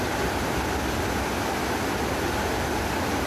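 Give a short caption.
Nyahururu Falls waterfall pouring: a steady, unbroken rush of falling water.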